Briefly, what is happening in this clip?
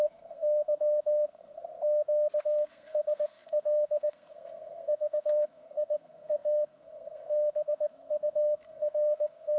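Morse code on an amateur radio transceiver: a single tone of about 600 Hz keyed on and off in dots and dashes at a steady hand-sending pace during a CW contact on the 7 MHz band, over faint band hiss.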